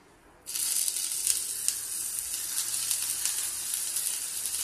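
Melted butter on a hot flat tawa starting to sizzle suddenly under a chapati pizza base as it is set down, about a second in, then sizzling steadily with scattered crackles.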